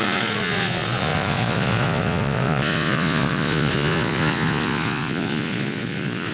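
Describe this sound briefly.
Several small four-stroke pit bikes revving and racing past, their engine pitch rising and falling with each pass.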